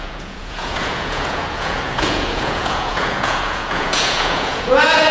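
Table tennis rally: the celluloid ball clicking off paddles and table about twice a second. About four and a half seconds in, a man gives a loud shout as the point is won, the loudest sound here.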